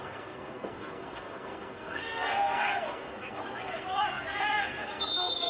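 Players shouting on the pitch, then one short, high blast of the referee's whistle near the end, stopping play for a foul.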